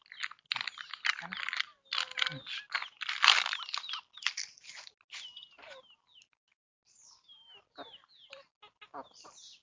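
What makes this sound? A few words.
chickens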